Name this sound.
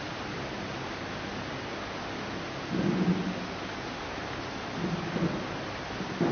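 room tone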